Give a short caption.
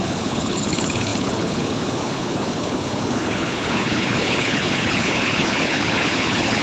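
Steady rush of river water pouring through the dam's opened gates during a pladu flush.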